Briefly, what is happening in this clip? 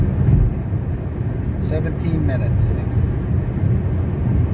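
Steady road and engine noise heard from inside a car cruising at highway speed, a deep even rumble throughout.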